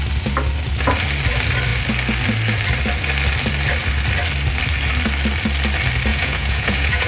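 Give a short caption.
Chicken halves sizzling on a charcoal grill grate directly over hot coals, skin side down.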